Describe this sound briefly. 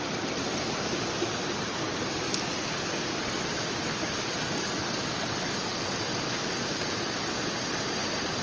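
Steady rush of water flowing in a rice-field irrigation channel, spilling through concrete sluices.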